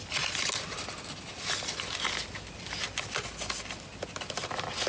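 Paper being folded and creased by hand: faint, scattered rustles and soft crinkles, with a sharper crackle near the end.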